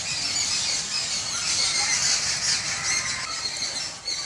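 Continuous high-pitched chirping and squeaking from small birds, with a few faint clicks near the end.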